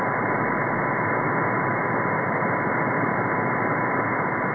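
Shortwave receiver audio on 3455 kHz: a steady hiss of band noise, cut off sharply just above 2 kHz by the receiver's filter, with a steady whistle near 1 kHz from a carrier. The noise blanker is switched on.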